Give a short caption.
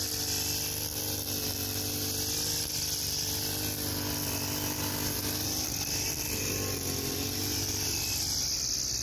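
Backpack petrol brush cutter running at high speed, its nylon-line head spinning through grass and weeds. The engine note holds steady, with a slight wavering in pitch as the line meets the growth.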